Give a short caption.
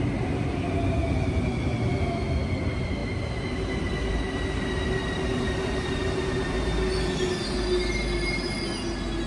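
Bucharest Metro Bombardier Movia 346 train pulling into an underground station.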